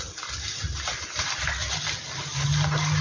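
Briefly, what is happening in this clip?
Tissue paper rustling and crinkling in quick crackles as hands crumple it and press it down into a small clear box.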